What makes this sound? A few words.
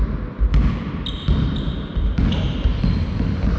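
basketball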